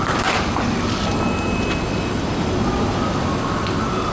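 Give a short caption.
Steady low background noise broken by a few short sharp clicks.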